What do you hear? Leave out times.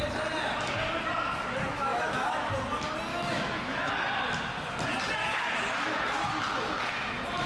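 Volleyball rally in a large gym: players calling and shouting to each other over repeated sharp hits of the ball being passed, set and spiked.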